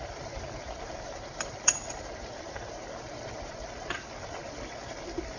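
Pan of gravy simmering on the stove with a steady hiss. Two sharp metal clinks of a utensil against the pan come about one and a half seconds in, and a softer one a couple of seconds later.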